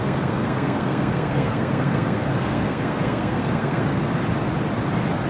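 Steady, loud noise of factory machinery running, an even drone with no distinct rhythm or pitch.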